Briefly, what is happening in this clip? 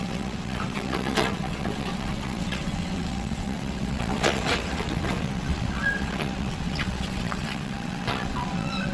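Old Cat tracked excavator's diesel engine running steadily under load while it digs and swings.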